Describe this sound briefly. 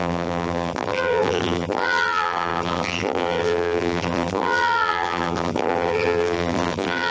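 Tennis rally on a hard court.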